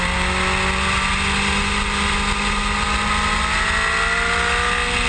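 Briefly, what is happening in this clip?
Suzuki GSX-R1000 K7's inline-four engine at speed on track.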